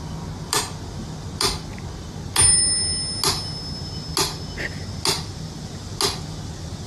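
Steady mechanical ticking, a little more than one tick a second. One tick about two seconds in rings on briefly like a small bell.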